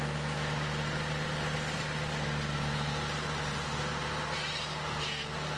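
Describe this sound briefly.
Bobcat T300 compact track loader's diesel engine running under load while the Skid Pro skid-steer brush cutter's spinning flywheel blades shred brush and saplings. Repeated bursts of wood being chewed up sound over the steady engine hum, which sags briefly a few times as the cutter bites into heavier growth.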